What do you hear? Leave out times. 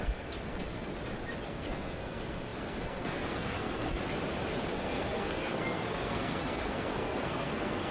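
Steady rushing roar of a river running through the canyon bottom, even and unchanging.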